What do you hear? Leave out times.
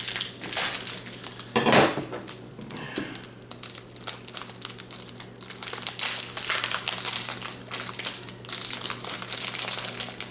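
A bag crinkling and crackling irregularly as a crankbait lure is worked out of its packaging by hand.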